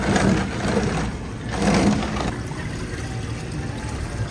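Water running and splashing through a gem-mining sluice as mining rough is rinsed in a sifting screen, louder in the first half and then a steady trickle.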